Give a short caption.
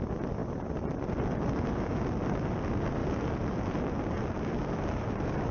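Heavy wind noise on a car-mounted action camera at track speed, over the car's engine and tyre noise.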